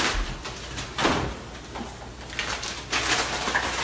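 A refrigerator door being opened and a plastic bag put inside, heard as several short rustles and knocks a second or so apart.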